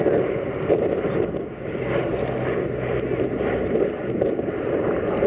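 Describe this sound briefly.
B-17 Flying Fortress flying past, its four Wright R-1820 Cyclone radial engines running steadily with a low hum.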